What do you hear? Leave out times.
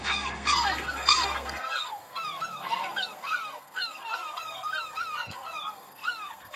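Seabirds calling at a colony, many short calls overlapping.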